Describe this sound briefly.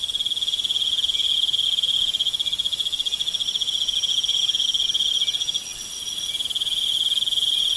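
Insects chirring: a faint, steady, high-pitched trill of rapid pulses.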